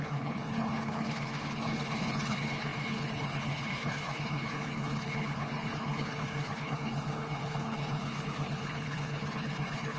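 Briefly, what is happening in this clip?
New Holland FR9090 self-propelled forage harvester chopping maize for silage, with a tractor running alongside: a steady engine and cutterhead drone at constant pitch, slowly fading as the machines move away.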